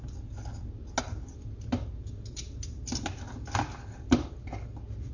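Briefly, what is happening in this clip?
Metal kitchen tongs clicking together and tapping against a plastic container while tossing cut okra in a wet coating.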